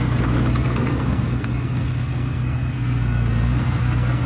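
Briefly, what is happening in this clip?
Komatsu D20P small crawler bulldozer's diesel engine running steadily with a deep, even note as the dozer pushes and levels dirt with its blade.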